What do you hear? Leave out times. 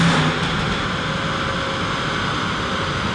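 Mercedes-AMG S63's twin-turbo V8 running under load on a chassis dynamometer. Its pitch climbs in long rising sweeps.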